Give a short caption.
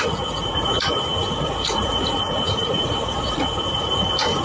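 Eating sounds from someone chewing crispy fried milkfish by hand: about six sharp, irregular clicks and smacks, over a faint steady high-pitched whine.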